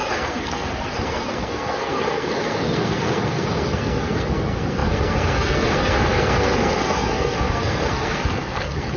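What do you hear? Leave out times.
Small ocean waves lapping onto a sandy shore and washing through scattered lava rocks: a steady surf wash that swells several times as waves come in.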